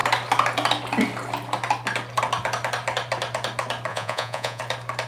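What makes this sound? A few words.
parrot splashing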